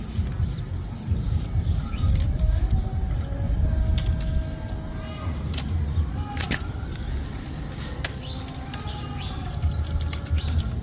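Low, steady outdoor rumble with a few faint short chirps and scattered clicks.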